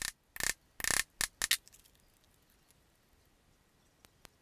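Small 1/8 inch gold metal rivets clicking against each other and the wooden surface as they are picked from a pile and handled: about six sharp clicks in the first two seconds, then quiet handling.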